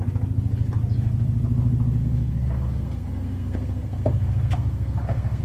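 A low, steady engine-like hum with a fast pulse, with a few short clicks of footsteps on the path.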